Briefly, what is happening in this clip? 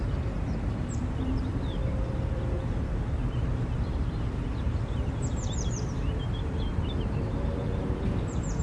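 Outdoor nature ambience.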